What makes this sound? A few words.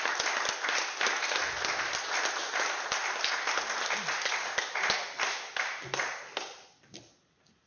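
applause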